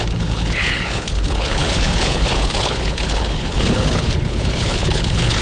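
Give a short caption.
Heavy rain drumming on a car's roof and windshield, heard inside the moving car's cabin, with a steady low road and engine rumble underneath.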